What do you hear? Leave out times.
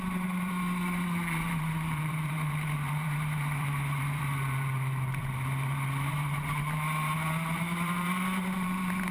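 Racing kart engine running hard on a lap, recorded up close from a camera on the kart.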